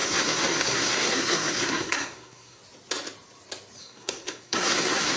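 Electric mixer grinder running and blending milk with almonds, dates and sugar for a shake. About one and a half seconds in it is switched off and winds down, a few short bursts follow, and it runs steadily again about four and a half seconds in.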